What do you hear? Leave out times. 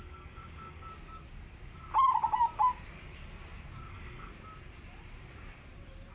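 Zebra dove (perkutut) cooing.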